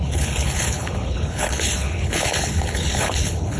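Footsteps crunching on dry leaf litter and twigs, a handful of crisp crackles in the second half over a steady low rumble.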